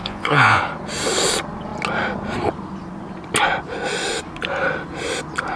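A man eating sour green mango dipped in chili salt, drawing several sharp hissing breaths through his mouth with lip smacks and clicks in between, the reaction to the sour, spicy mouthful. A short falling grunt comes about half a second in.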